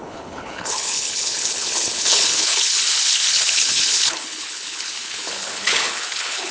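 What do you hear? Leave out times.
Chopped shallots and chillies hitting hot oil in a nonstick frying pan.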